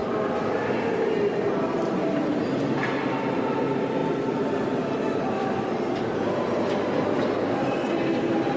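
A choir of many voices singing together, holding overlapping sustained notes.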